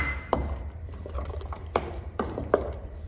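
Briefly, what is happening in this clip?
Wooden spoon stirring thick corn batter in a glass bowl: soft scraping and several light knocks of the spoon against the glass.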